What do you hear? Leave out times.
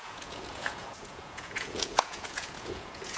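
Kitchen knife cutting through a baked florentine slab, the crisp caramelized almond layer and cocoa cookie base crunching and crackling under the blade, with many sharp snapping clicks.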